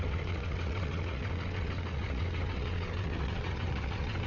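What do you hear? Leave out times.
Heavy diesel engine on a sand-loading bulkhead vessel running steadily and loudly, powering the dredge pump that pours sand slurry into the hold.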